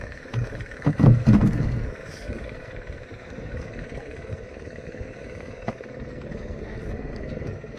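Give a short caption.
The boat's long-shaft outboard motor running steadily.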